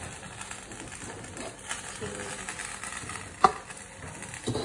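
Wok of chicken garang asem simmering on a gas stove: a steady bubbling hiss with scattered light ticks, and one sharp click about three and a half seconds in as the ladle is moved in the pot.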